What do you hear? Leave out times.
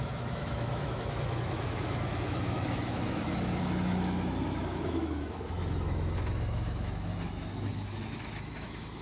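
Diesel engine of a Peterbilt semi truck pulling a loaded step-deck trailer past, with tyre and road noise.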